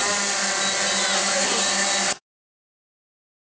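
Steady buzzing whine of a small quadcopter drone's propellers as it hovers, with faint voices in the background; the sound cuts off abruptly about two-thirds of the way in.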